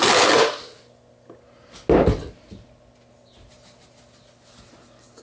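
Measuring cup scooping granulated sugar from a plastic tub: a gritty rustle for about a second, then a single sharp knock a couple of seconds later.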